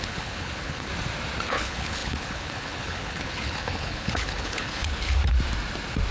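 Sparse wooden clicks and knocks as the wooden frame sticks of a take-apart buck saw are handled and fitted together, with a low thump about five seconds in, over a steady low hiss and rumble.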